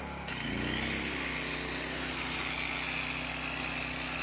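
Portable generator engine just started, speeding up and settling into a steady run. About half a second in, a steady high grinding joins it: an electric rail grinder's wheel grinding a thermite weld flush with the rail head, the last finishing step of the weld.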